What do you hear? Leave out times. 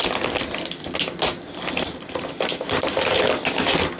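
Hands working at action-figure packaging: irregular clicks, crackles and rustles as tape is picked and peeled off to free small accessories.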